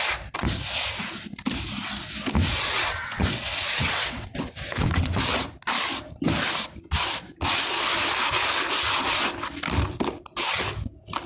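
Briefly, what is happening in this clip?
Hands rubbing, scooping and stirring dry gritty sand-cement powder and soil in a plastic tub: rough hissing scrapes in irregular strokes with short pauses between them.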